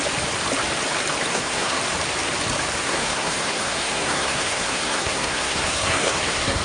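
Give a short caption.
A shallow rocky stream running, a steady even rush of water, with a few short soft thumps now and then.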